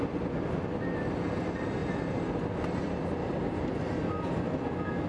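Steady cabin noise inside a jet airliner in flight: the even rumble and hiss of the jet engines and the air rushing past the fuselage.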